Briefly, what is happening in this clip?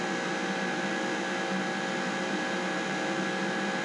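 Powered tube bender running with a steady motor hum and whine as it bends a steel tube to 93 degrees.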